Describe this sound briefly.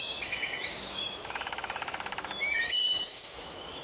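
Several birds singing and chirping at once, a steady stream of short overlapping whistles and chirps, some sliding in pitch, over a faint even background hiss.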